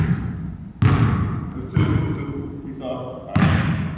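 A basketball bouncing on an indoor gym court, four echoing bounces roughly a second apart, with a short high squeak just after the first.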